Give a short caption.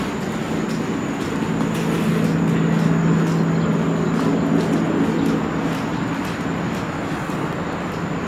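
City road traffic.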